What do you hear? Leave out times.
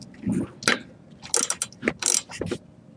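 Ratchet wrench clicking in short, irregular bursts while loosening the nuts that hold a turbocharger's wastegate actuator.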